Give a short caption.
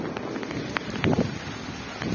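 Footsteps of people walking on pavement: a few irregular scuffs and clicks.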